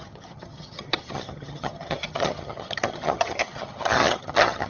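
Cardboard toy box being opened by hand: the packaging scrapes, taps and rustles in short irregular clicks. There is a louder stretch of cardboard and plastic rustling about four seconds in.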